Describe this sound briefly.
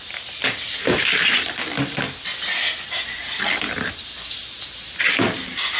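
A cat playing inside a cardboard box: irregular thumps and scratches of its paws and body against the cardboard.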